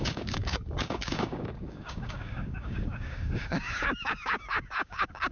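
A quick cluster of sharp knocks in the first second and a half, then a run of repeated honking bird calls over the last two seconds, with wind buffeting the microphone throughout.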